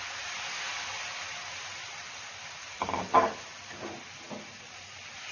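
Bánh xèo batter sizzling in a hot oiled frying pan with shrimp, bean sprouts and chives, a steady hiss that slowly fades as the batter sets. About two and a half seconds in comes a short clatter of crockery, the loudest sound, followed by a few lighter knocks.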